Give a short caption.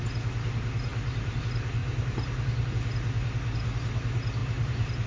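Diesel engine of a ZCU-20 diesel-electric locomotive running with a steady low drone under load as the train pulls away.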